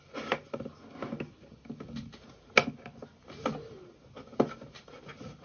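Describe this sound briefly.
Flathead screwdriver scraping and prying at the casing of a CD/DVD optical drive to open it, in irregular scrapes and rubs with scattered sharp clicks.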